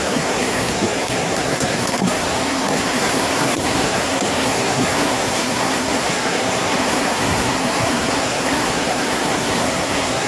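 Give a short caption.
Fast, shallow river rushing steadily over rocks.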